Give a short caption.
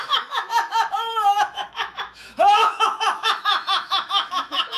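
A woman laughing hard in high, breaking bursts.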